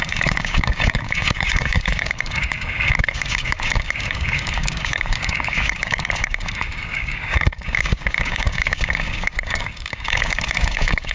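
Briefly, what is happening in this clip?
Downhill mountain bike ridden fast over rough dirt and rock: a continuous dense rattle and clatter of the bike over the bumps, with tyre noise and wind buffeting a chest-mounted camera.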